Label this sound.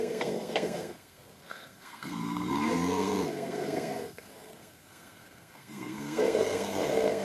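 snoring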